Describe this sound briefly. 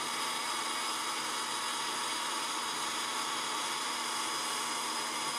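Countertop electric blender running steadily at full speed, liquidising grapes with a little water into juice.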